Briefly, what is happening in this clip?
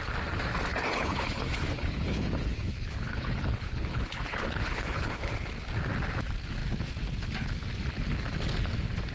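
Wind buffeting the microphone of a mountain biker's camera during a fast descent, with the tyres rumbling over the rough trail and occasional sharp knocks from the bike.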